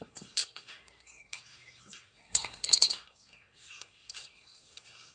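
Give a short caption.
Aerosol can spraying through its extension straw into a small carburetor to clean it: a loud hiss in several long bursts with short breaks.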